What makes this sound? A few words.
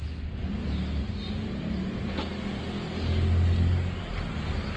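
vehicle engine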